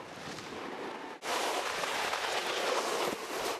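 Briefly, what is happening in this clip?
Snowboard sliding over snow while riding, with wind on the microphone.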